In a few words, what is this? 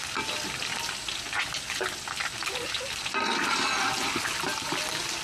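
frying food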